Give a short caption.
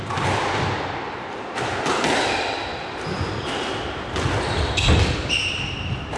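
A squash rally.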